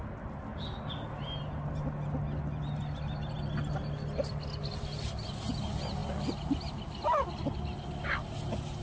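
A flock of free-range chickens foraging on grass, with scattered soft pecking clicks and one short loud squawk about seven seconds in. Faint high chirping and a steady low hum run underneath.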